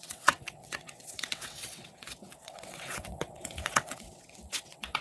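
A plastic slime tub being handled and thick green slime peeled out of it: scattered sharp clicks and crackles, with soft tearing sounds as the slime pulls away.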